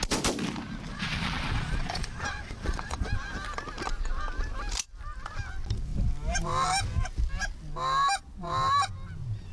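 Two shotgun shots right at the start, followed by Canada geese honking, many calls overlapping, with louder honks near the end.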